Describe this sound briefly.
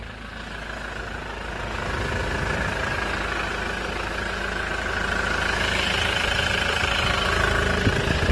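The 2008 Hyundai Grand Starex van's engine idling steadily, heard through the open engine compartment. A few sharp thuds and clunks come through.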